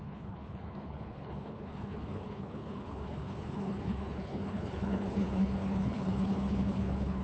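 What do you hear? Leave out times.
Steady city traffic noise.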